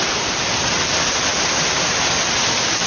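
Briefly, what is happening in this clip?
Heavy rain pouring steadily down through tree foliage during a thunderstorm downpour.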